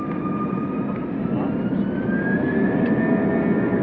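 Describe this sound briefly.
Airbus A321 jet engines spooling up for takeoff, heard from inside the cabin.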